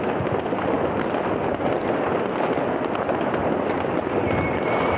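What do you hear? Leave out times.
Dense, continuous crackling and banging of many New Year's rockets and firecrackers (Böller) going off all around at once.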